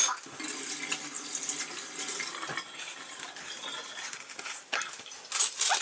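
Water running from a tap, with a sharp knock just after the start and a few sharp clatters near the end.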